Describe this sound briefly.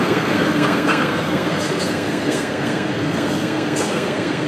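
Loaded covered hopper cars of a potash freight train rolling past: a steady rumble and clatter of steel wheels on rail, with scattered sharp clicks over rail joints.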